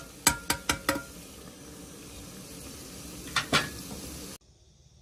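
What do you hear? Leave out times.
Sliced onions sizzling in hot oil in a metal pot, with a steel ladle stirring them and knocking against the pot's sides.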